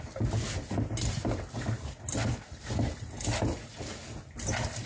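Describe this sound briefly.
Bare hands tossing and squeezing a seasoned chive and onion salad in a stainless-steel bowl.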